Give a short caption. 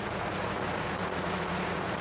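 Steady rain-like hiss with scattered ticks, slowly fading in and growing louder, over a low steady hum.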